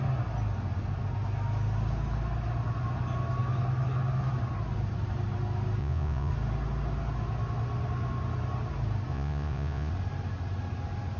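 Volvo B9TL double-decker bus running, heard from inside the cabin: a steady low diesel engine drone with a faint whine that rises and falls in pitch. The engine note shifts about eight and a half seconds in.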